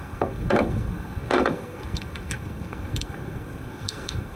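Small metal hardware, a bolt, washers and a 9/16 wrench, being handled against the metal feeder barrel and its bracket. Two sharp knocks less than a second apart come about a second in, then scattered light clicks.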